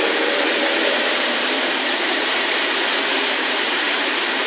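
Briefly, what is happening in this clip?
A steady rushing noise.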